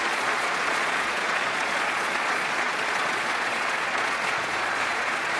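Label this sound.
applause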